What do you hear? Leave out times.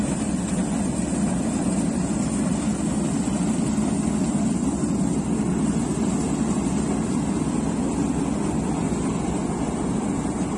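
Preet tracked combine harvester running steadily while cutting and threshing soybeans: an even, unbroken engine and machinery noise.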